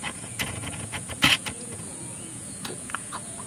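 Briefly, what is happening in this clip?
Thin clear plastic candy cup being handled, giving a handful of sharp clicks and crinkles as fingers squeeze it and poke the small round candies inside. Faint bird chirps and a steady high hiss sit in the background.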